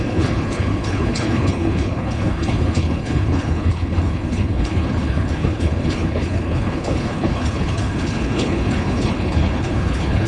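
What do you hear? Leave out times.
BNSF double-stack intermodal train rolling past: a steady rumble from the container well cars, with wheels clicking over the rail joints.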